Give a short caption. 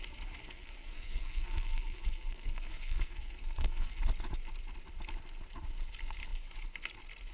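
Mountain bike rolling along a gravel dirt road, its tyres crunching on the gravel and the bike rattling over bumps, with a few harder knocks. Wind rumbles on the handlebar-mounted camera's microphone.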